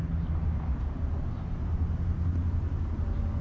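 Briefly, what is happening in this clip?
Steady low engine rumble with a deep hum, typical of a diesel train locomotive running out of sight.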